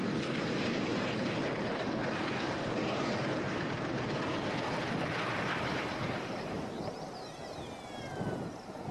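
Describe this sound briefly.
A train passing on the tracks.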